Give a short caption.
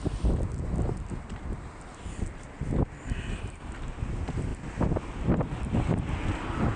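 Wind buffeting a handheld phone's microphone, a loud, uneven low rumble.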